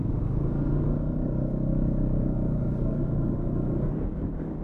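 Motorcycle engine running at a steady note while being ridden, heard from the rider's seat with road noise underneath.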